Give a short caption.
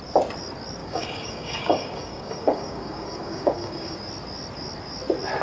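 Crickets chirring in a steady, high, finely pulsing trill at night.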